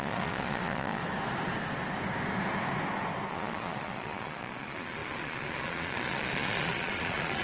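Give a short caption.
Aircraft engine noise at an airfield.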